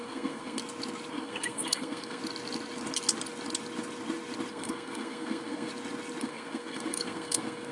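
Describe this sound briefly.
Scattered light metallic clicks and taps of bolts and a hand wrench as a secondary air injection pump bracket is bolted to an engine block, over a steady background hum.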